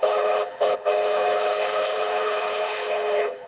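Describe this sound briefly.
Steam locomotive whistle sounding two long blasts with several tones at once, over a hiss of escaping steam.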